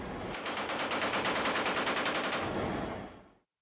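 Machine gun firing one long, rapid, even burst from an aircraft's open ramp, fading out about three and a half seconds in.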